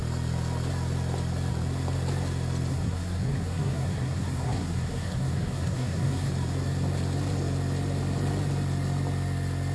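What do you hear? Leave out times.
Yamaha TDM 850 parallel-twin motorcycle engine running steadily at low speed.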